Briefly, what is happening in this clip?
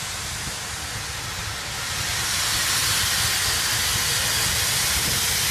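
Steam locomotive approaching and passing at a level crossing.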